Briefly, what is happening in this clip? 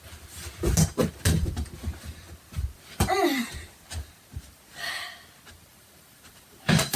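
Scattered knocks and thumps in a small room, with a few short, faint vocal sounds.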